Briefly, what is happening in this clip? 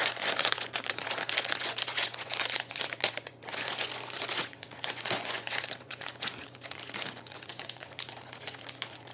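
Plastic food packaging crinkling as it is handled.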